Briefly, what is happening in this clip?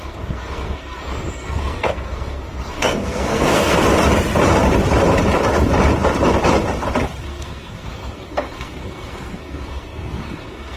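Heavy diesel machinery running at a steady low rumble.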